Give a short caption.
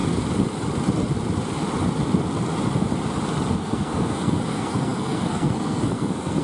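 Large waves breaking and rolling in, with strong sea wind blowing on the microphone: a loud, steady wash of noise.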